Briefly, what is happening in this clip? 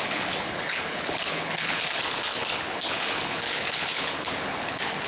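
Thin plastic packaging bag crinkling in the hands as a popsicle is slipped into it, a run of small irregular crackles and clicks.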